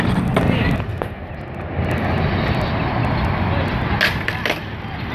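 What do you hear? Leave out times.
Skateboarding sounds on concrete.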